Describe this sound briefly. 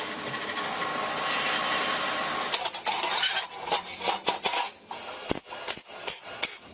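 Hand tools working material: scraping, cutting and rasping strokes broken by many sharp clicks and knocks.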